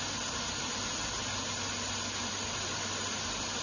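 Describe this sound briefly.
Okuma LT10-M CNC lathe running through a machining cycle.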